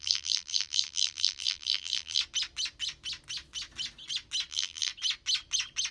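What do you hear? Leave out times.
Nestling baby sparrows begging.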